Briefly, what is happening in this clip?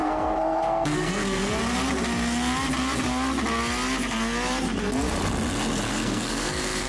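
Drag-racing car engines at full throttle in a run of short clips, the pitch climbing and dropping back with each gear change. In one longer stretch the engine holds steady high revs.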